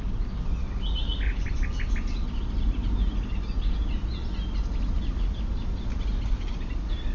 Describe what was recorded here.
10:00 Berlin, Tempelhofer Feld